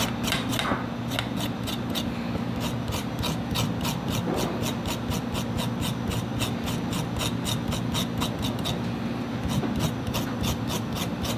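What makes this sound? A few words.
knife scraping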